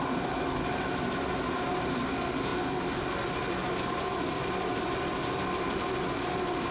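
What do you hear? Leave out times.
Helium refrigerator's expansion engine and its electric drive motor running, a loud, steady machine hum with several held tones.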